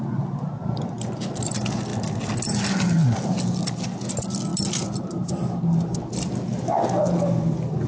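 A dog's metal collar tag jingling and clinking in short, irregular clicks as the dog moves about on its leash, over a low steady hum.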